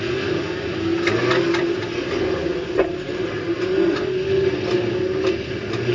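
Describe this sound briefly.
Banger race car's engine heard from inside the stripped cabin, revving up and falling back again and again, with scattered knocks and clatter of metal throughout.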